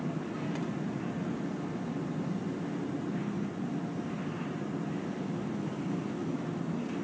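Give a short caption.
Steady, loud industrial roar of a glassblowing hot shop: furnace burners and fans running, with a couple of faint clinks of glass tools.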